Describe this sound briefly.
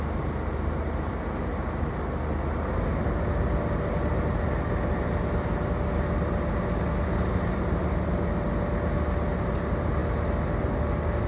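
Diesel tipper truck running while its body is raised hydraulically to tip the load, with a steady whine over a deep engine rumble.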